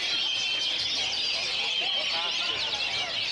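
Many caged oriental magpie-robins (kacer) singing at once in a contest, a dense, steady chorus of overlapping whistles and trills.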